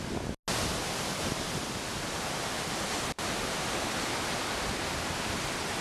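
Merced River whitewater rushing over granite boulders, a steady loud rush of water. It cuts out completely for an instant just under half a second in and dips again briefly about halfway through.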